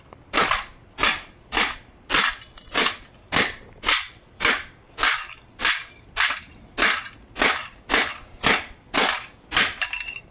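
Plastic VHS cassette being struck over and over with hard, sharp cracking blows, about two a second and some eighteen in all, as it is smashed apart.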